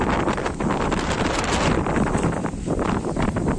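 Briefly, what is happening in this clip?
Strong, gusty cyclone wind buffeting the microphone, with trees and leaves rustling.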